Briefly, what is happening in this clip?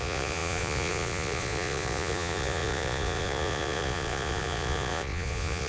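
Steady background hiss.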